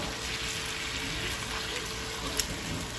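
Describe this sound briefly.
Marinated lamb pieces frying in oil in an earthenware tagine: a steady sizzle, with a few clicks of metal tongs turning the meat.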